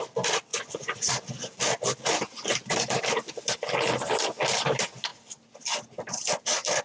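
Scissors cutting through a heavy double-layered brown paper grocery bag: a quick run of crisp snips, about three a second, with a short pause about five and a half seconds in.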